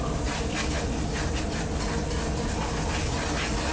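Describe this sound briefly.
Flour roux cooking in a skillet, sizzling softly while a wooden spoon steadily stirs and scrapes through it, with two light knocks of the spoon against the pan, over a steady low hum. The flour is being cooked out and darkening.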